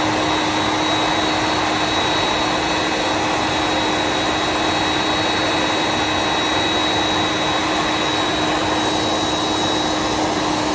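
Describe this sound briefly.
Boeing 747-400F turbofan engines running at idle, a steady loud roar with a high whine.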